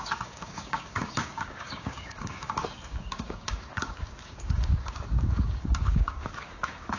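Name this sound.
dog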